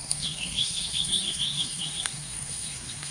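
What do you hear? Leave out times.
Outdoor ambience with short runs of rapid high chirping calls repeated over a steady high-pitched whine and a low rumble, with a few faint clicks.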